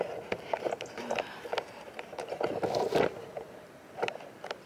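Rustling and irregular crackling and snapping of low wild blueberry shrubs being brushed through, with many short sharp clicks, the loudest about three seconds in.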